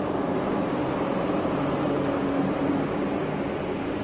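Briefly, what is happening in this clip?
Former NS 1600/1700-family electric locomotive passing slowly at the head of a container freight train: a steady mechanical hum and rolling rumble.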